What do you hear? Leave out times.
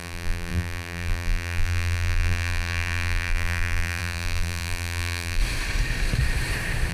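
Skis hissing and scraping across snow through a run of turns, each turn a swell of hiss, over wind rumbling on the camera's microphone.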